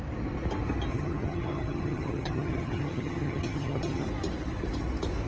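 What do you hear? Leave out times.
Steady rushing roar of a gas burner under a wok, with eggs frying in it.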